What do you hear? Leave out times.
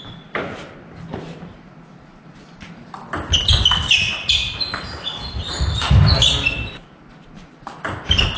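Table tennis ball clicking sharply back and forth off bats and table in fast doubles rallies, in bursts with short quiet gaps between points.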